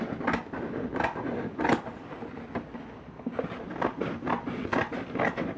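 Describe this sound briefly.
Scissors snipping through black chart paper, a run of short, sharp cuts at an irregular pace, trimming the excess off a rolled paper cone.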